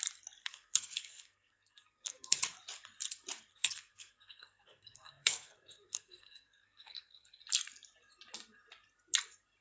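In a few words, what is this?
plastic bag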